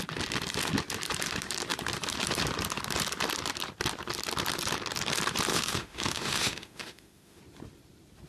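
Clear plastic packaging bag crinkling and rustling in the hands as a doll outfit is pulled out of it, stopping about six and a half seconds in.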